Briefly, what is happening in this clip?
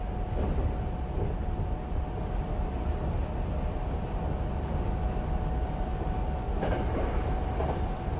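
Hankyu 8000 series electric train with Toshiba GTO-VVVF inverter control running at speed, heard on board.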